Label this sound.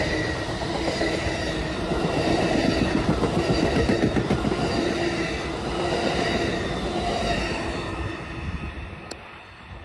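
passenger train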